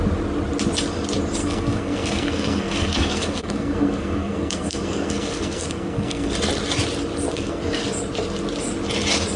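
Pieces of raw bell pepper, onion and tomato being pushed onto a wooden skewer by hand: irregular soft squishes and little clicks, with a plastic glove crinkling, over a steady low hum.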